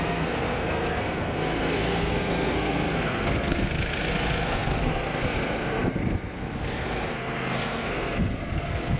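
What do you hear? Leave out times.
Small petrol go-kart engines running on the track, their note rising and falling as the karts speed up and slow through the corners.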